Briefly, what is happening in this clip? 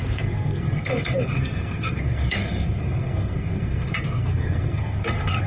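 Metal spoon clinking and scraping against a glass plate as rice and egg are scooped up, in about seven short sharp clinks.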